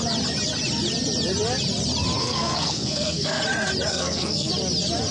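A flock of captive Japanese quail and young chicks chirping all at once: a dense, unbroken chatter of many high-pitched cheeps, with a few lower calls in the middle.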